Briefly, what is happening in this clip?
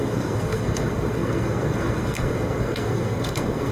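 Irregular small clicks and taps of fingers handling the plastic pi-top laptop case and its hub circuit board while a wire is pressed into place, over a steady low hum.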